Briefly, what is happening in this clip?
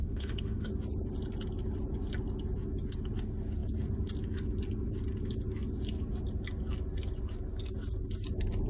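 Close-up biting and chewing of a big ball of crunchy clay, with dense sharp crunches throughout.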